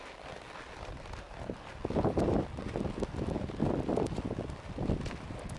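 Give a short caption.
Wind buffeting the microphone in uneven gusts over the footfalls of a quarter horse walking on a dry dirt trail, with a string of light clicks from the hooves.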